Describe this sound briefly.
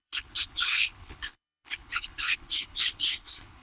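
Paintbrush bristles dragged back and forth across a painted wooden cutout.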